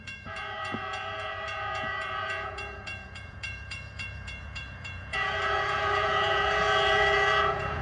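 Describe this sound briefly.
A grade-crossing warning bell rings in rapid, even strokes.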